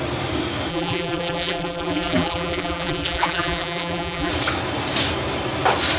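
Water running from a tap, with scattered small splashes and clicks, the sharpest near the end.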